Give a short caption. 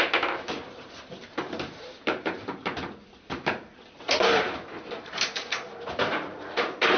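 Table football (foosball) game in play: the ball cracking against the plastic players and the table walls, and the metal rods sliding and knocking, in an irregular run of sharp knocks.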